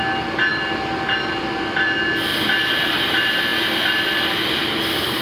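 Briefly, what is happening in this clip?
Bell of an Amtrak ACS-64 electric locomotive ringing with steady, evenly spaced strokes as the train stands at the platform.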